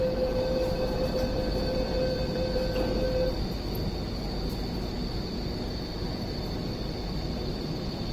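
MTR East Rail Line SP1900 (IKK) train standing at the platform: a steady door-closing warning tone sounds for about four seconds and stops as the doors shut. Underneath is the train's steady hum with a thin high whine.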